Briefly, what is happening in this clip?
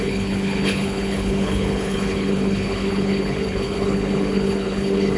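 A steady low hum, with faint soft knocks and squelches as a stone pestle pounds and mashes wet chutney in a stone mortar.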